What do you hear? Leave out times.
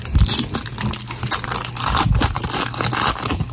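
Foil trading card pack torn open by hand.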